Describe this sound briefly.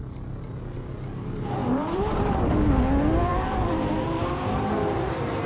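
Porsche 911 race car flat-six engines revving hard, their pitch climbing and dropping through gear changes.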